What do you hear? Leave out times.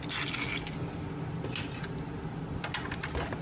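An egg being cracked and opened over a mixing bowl of pie filling: a few light clicks and taps of eggshell against the bowl, over a low steady hum.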